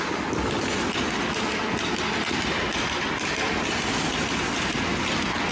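Ice hockey goalie's skate blades scraping the ice and leg pads sliding on it as he turns and drops into a butterfly slide, with many scattered sharp clicks and taps of skates and sticks on the ice.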